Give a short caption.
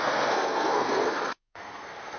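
Miniature live-steam locomotive running past close by with a rider aboard, a steady noisy rattle.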